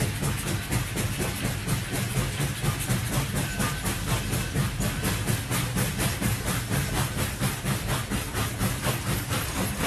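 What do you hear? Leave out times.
Steam train running with a steady, rhythmic beat that quickens slightly over time.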